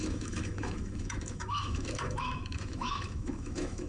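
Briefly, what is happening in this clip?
Wiring being handled at an air handler: scattered light clicks and rustles over a steady low hum.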